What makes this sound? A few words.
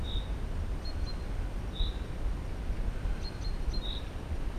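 bird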